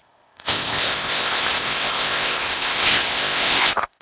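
DrillPro cordless electric air blower running in a burst of about three seconds: a loud rushing hiss with a thin, wavering high motor whine, blowing dust off an opened battery pack's circuit board. It starts about half a second in and cuts off suddenly near the end.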